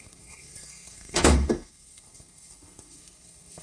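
Crickets chirping faintly in the first second, then a door shut with a single heavy thud about one and a half seconds in.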